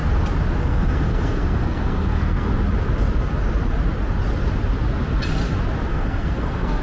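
Steady low rumble of city traffic, with a brief click about five seconds in.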